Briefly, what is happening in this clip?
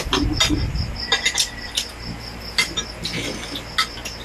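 Scattered clinks and taps of plates, a bowl and a spoon during a meal, over a steady pulsing insect chirp that sounds like a cricket.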